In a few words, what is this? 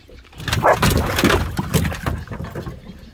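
fish splash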